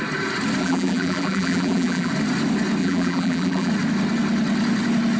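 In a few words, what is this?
car engine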